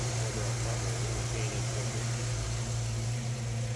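Chevrolet ZZ4 350 small-block V8 idling steadily.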